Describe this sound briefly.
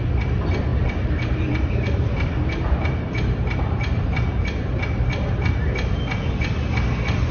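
Steady clock ticking from the clock tower show's sound track, over a low hum.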